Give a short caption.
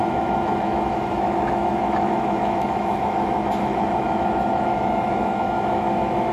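Poreba heavy-duty gap bed lathe running, its 25 hp motor and headstock gearing giving a steady hum with several steady tones, while the carriage is being put into slow power feed.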